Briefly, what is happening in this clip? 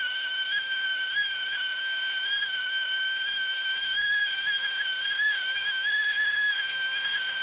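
Whistling tea kettle sounding a steady, high whistle over a hiss of steam.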